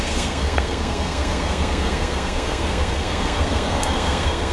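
Steady low rumbling drone with an even hiss above it, with a faint small tick about half a second in and another near three and a half seconds in.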